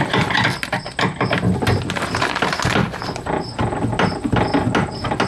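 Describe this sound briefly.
Irregular clicks, taps and knocks of a screwdriver and hand working on the inner metal and plastic parts of a 2017 Mitsubishi Outlander's front passenger door, with the panel off.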